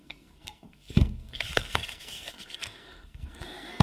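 Objects handled on a plastic-covered table: one solid knock about a second in, then light clicks and a faint plastic rustle as the battery packs and a kitchen scale are moved about.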